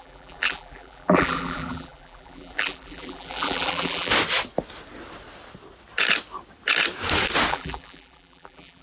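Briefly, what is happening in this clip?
Camera shutter firing, some single clicks and some short rapid bursts in burst mode.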